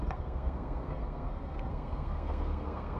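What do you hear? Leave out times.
Road traffic passing at a busy city intersection, a steady rumble of car and truck engines. A few knocks and brief dips come as the camera is handled.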